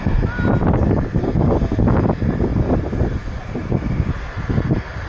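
Distant jet roar of a Boeing 737-800's CFM56 turbofans at take-off thrust as the airliner lifts off and climbs away, mixed with gusty wind buffeting the microphone that makes the loudness swing up and down.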